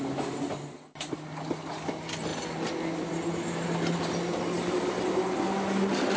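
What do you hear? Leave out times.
Ex-London Underground 1938 tube-stock electric train (Island Line Class 483) pulling away: its traction motors whine, rising steadily in pitch as it gathers speed, over wheels clattering on the rail joints.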